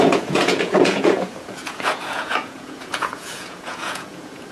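Clear plastic blister pack being handled and opened by hand: irregular crackling and rustling of the thin plastic, busiest in the first two and a half seconds, then a few fainter rustles.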